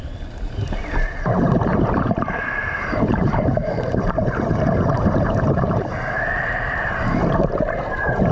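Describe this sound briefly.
A diver's breathing underwater, heard close up.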